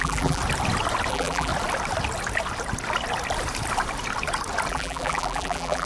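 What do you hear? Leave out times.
River water running steadily, with light rain falling.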